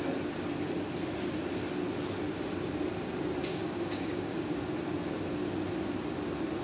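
A commercial gas wok burner burning with a steady rushing noise, with chilli paste sizzling in oil in the wok. Two short clicks come a little past the middle.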